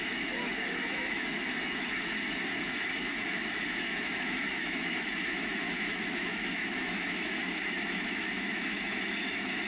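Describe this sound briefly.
Single-engine turbine helicopter running on the ground after start, its turbine and main rotor spooling up.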